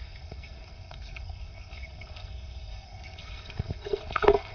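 Insects chirring steadily in the background, then a handful of sharp knocks and rattles near the end as the bamboo-slat fish trap is handled, one knock much louder than the rest.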